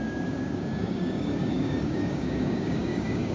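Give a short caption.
Homemade turbojet engine starting: a few sharp clicks.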